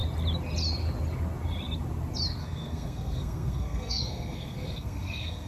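Birds chirping in the background: a short, high, falling chirp repeats about every second and a half, with softer twitters between. Under it runs a steady low hum.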